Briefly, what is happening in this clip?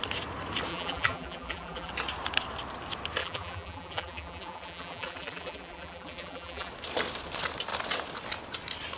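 Pot-bellied pig eating from a plastic bowl: irregular chewing and crunching throughout.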